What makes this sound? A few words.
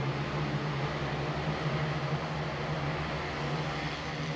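vehicle engine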